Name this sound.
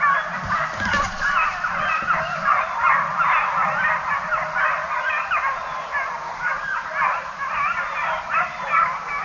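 hound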